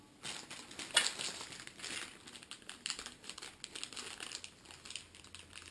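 Clear plastic packaging bag crinkling and rustling as a small camera accessory inside it is handled and unwrapped. A single knock near the start, as an item is set down on the wooden table, is the loudest sound.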